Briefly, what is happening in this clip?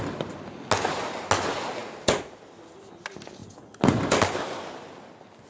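Multi-shot aerial firework cake (fireshot) firing nonstop.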